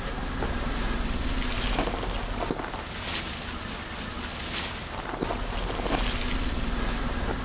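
Car engine running and tyres rolling on asphalt, louder twice as the car passes, with several sharp crackling snaps as the tyre crushes a head of cauliflower and broccoli.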